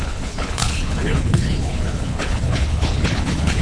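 Strong wind buffeting the microphone, a steady low rumble, with a couple of sharp slaps of hands on the volleyball during the serve and rally, about a second and one and a half seconds in.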